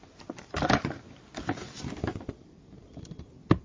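Folded paper checklist leaflet being handled and unfolded, crinkling in clusters for the first couple of seconds, then one sharp tap near the end.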